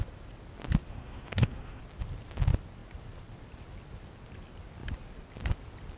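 A sluice mat being washed out in a plastic bucket of water to rinse the gold concentrates off: irregular splashes and knocks, about seven in all, against a faint steady hiss.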